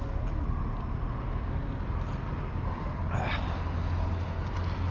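Steady wind and road rumble on a moving motorcycle, with a brief falling whoosh about three seconds in.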